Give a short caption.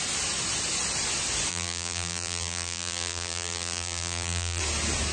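Heavy monsoon downpour, a steady even hiss of rain.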